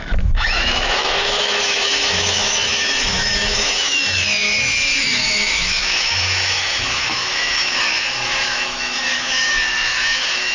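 Makita 18V cordless circular saw cutting through OSB board, trimming a strip off the edge. It starts about half a second in, runs through the cut with a high whine that dips and rises, and stops abruptly near the end.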